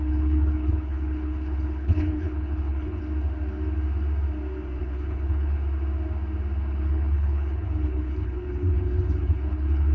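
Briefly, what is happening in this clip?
Mini excavator's diesel engine running steadily, its pitch wavering slightly, as the boom and bucket are worked in mud. A few sharp knocks cut through it.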